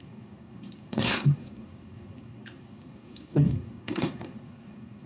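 Hands pressing and rubbing a wig at the hairline, giving short scratchy rustles of hair and wig cap: a burst about a second in and a second, double burst from about three and a half to four and a half seconds in, with a few faint clicks between.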